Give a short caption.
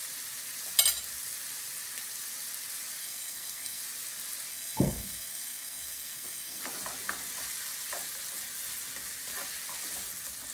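Shrimp and onions sizzling in oil in a frying pan while a spatula stirs them, scraping and tapping against the pan.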